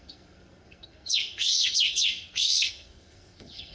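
A songbird singing: starting about a second in, a quick run of five or six loud, high, sharp notes, each sweeping steeply down in pitch, over under two seconds, then a couple of faint notes near the end.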